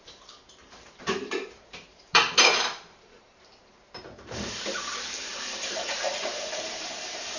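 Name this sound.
water tap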